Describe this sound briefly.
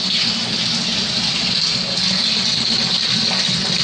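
Water pouring from a tap on a pipe into a shallow tiled fish pond, a steady splashing stream. A few short, sharp sounds stand out above it now and then.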